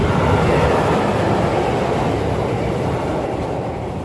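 Freight train of covered box wagons rolling past close by: the steady noise of wheels running on the rails, growing a little quieter toward the end.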